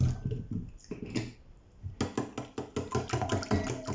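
Wire whisk beating eggs, milk and olive oil in a stainless steel bowl: a few scattered clicks, then from about two seconds in a fast, even run of ticking strokes against the metal.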